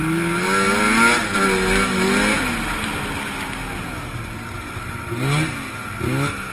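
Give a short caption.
A 2004 Arctic Cat Firecat F6 Sno Pro EFI snowmobile's 600cc two-stroke twin engine, heard up close from the rider's seat, revving up and easing off again and again as the sled is ridden around a track. A steady hiss runs underneath.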